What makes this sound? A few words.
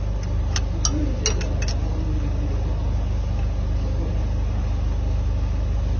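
wrench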